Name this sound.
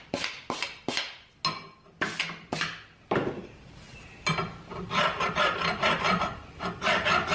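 file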